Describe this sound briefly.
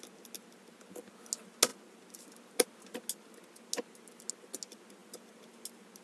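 Irregular light clicks and taps of small tools and parts being handled while working on a cassette walkman, over a faint steady hum.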